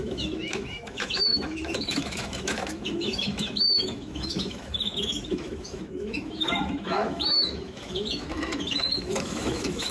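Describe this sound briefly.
Pigeons in a loft: a few sharp wing flaps and short high chirps over a steady low cooing murmur.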